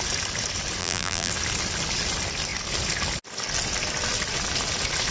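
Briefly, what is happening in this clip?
Hot oil sizzling and bubbling steadily as masala-coated fish roe deep-fries in an iron kadai.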